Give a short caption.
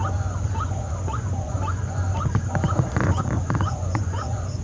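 White-breasted waterhen calling.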